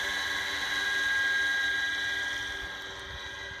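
Radio-controlled scale MD 500E helicopter's motor and rotors giving a steady high-pitched whine. It grows slightly louder, then fades over the last couple of seconds as the helicopter flies off carrying its water-filled Bambi bucket.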